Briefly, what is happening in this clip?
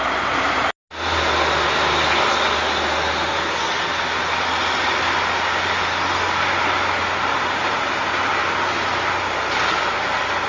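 Heavy diesel trucks and other traffic climbing a steep hairpin bend, engines running steadily with a low hum.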